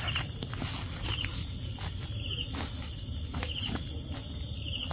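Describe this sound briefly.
Outdoor insect chorus: a steady high-pitched buzz.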